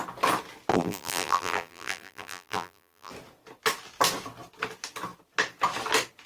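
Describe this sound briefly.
Irregular knocks, clicks and clattering of hard plastic as a Dyson DC41 vacuum cleaner is broken apart, with a few louder strikes among the lighter rattles.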